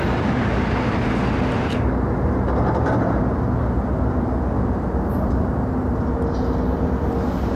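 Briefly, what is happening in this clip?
Two GO Transit commuter trains passing each other: a diesel locomotive's low, steady drone over the continuous rumble and rattle of steel wheels on the rails.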